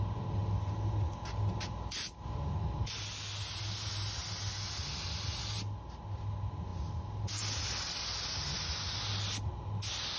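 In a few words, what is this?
spray gun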